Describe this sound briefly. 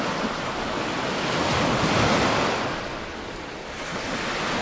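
Small waves breaking and washing up a sandy beach.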